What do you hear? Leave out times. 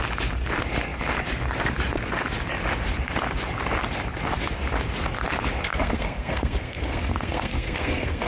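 Footsteps crunching on a crushed-gravel trail at a steady walking pace, over a low, steady rumble.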